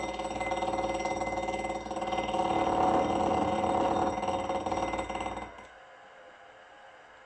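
A milling machine's gear cutter cutting a tooth in a model traction engine's final-drive gear ring. It runs with a ringing, chattering tone that grows louder midway through the cut, then stops abruptly about five and a half seconds in.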